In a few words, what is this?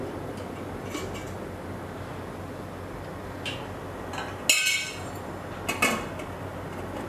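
idli steamer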